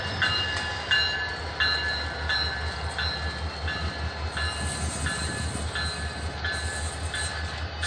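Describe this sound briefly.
Two BNSF diesel locomotives, an SD39-2 and a GP60M, running slowly past with a steady low engine drone.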